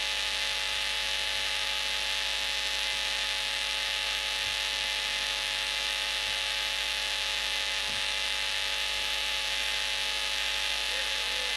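Steady electrical hum and hiss on the audio line, made of several fixed tones over a constant hiss, with nothing else heard.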